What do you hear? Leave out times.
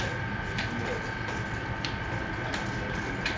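Tulumba dough extruding machine running, a steady motor hum with a high whine, through frequent irregular crackles and clicks as cut dough pieces drop into the pan of oil.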